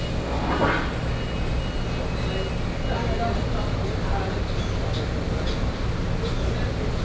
Standing next to the restaurant, Road construction Sound